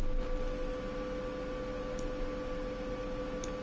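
Computer mouse clicking: one sharp click at the start and a few faint clicks later, over a steady electrical hum.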